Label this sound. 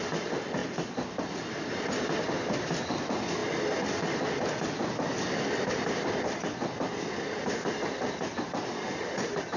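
train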